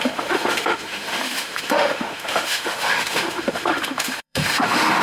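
Grape pickers working in vines: scattered sharp clicks and snips with rustling of leaves and buckets, and faint voices in the background. The sound cuts out for a moment near the end.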